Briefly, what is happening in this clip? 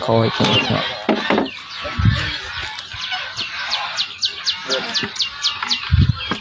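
Domestic fowl calling.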